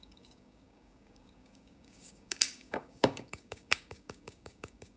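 A seasoning shaker being shaken to sprinkle herb salt and parsley: a run of quick, sharp clicks, about five a second, starting about two and a half seconds in.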